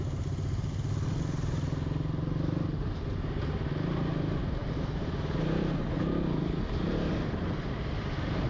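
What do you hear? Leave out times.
Single-cylinder engine of a KTM Duke motorcycle running under way.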